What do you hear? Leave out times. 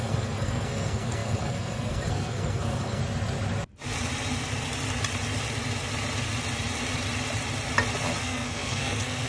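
Chicken pieces sizzling as they brown in a nonstick pot, turned with a plastic spatula that scrapes and taps against the pot.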